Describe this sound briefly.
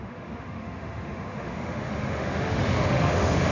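A GWR multiple-unit passenger train approaching along the platform.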